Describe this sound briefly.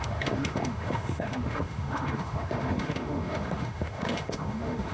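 Horses' hooves clip-clopping at a walk on a packed dirt track, in uneven clicks, with faint voices of other riders under them.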